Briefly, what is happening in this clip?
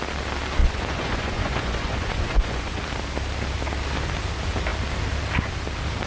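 Steady hiss and low hum of an early-1930s film soundtrack, with a few sharp pops through it.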